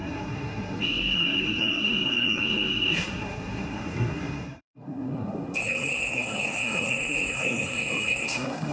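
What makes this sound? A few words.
train door signal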